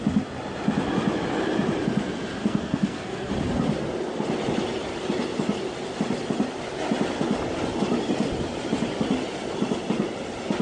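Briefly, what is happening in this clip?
Freight train of tank wagons passing close by, hauled by a Siemens Vectron electric locomotive.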